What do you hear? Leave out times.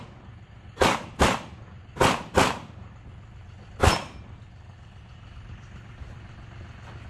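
Pistol shots from a 2011-pattern competition pistol fired mostly in quick pairs (double taps).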